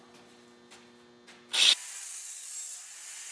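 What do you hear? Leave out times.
A single sharp knock.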